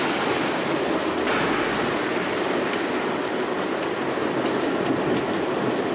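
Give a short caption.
Torrential rain pouring down onto a road and pavement, a steady dense hiss of a thunderstorm downpour.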